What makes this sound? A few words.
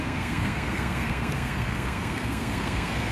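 traffic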